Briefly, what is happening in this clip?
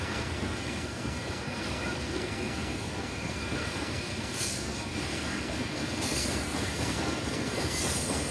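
Freight cars rolling past close by: a steady heavy rumble of steel wheels on rail.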